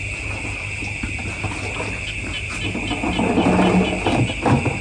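Steady chorus of night insects, a constant high buzzing, with faint knocks of plastic buckets being handled. A few faint low calls come about three to four seconds in.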